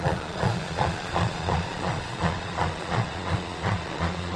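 Narrow-gauge steam locomotive No. 12, a Baldwin 4-6-0, chuffing steadily at about three exhaust beats a second while pulling its train.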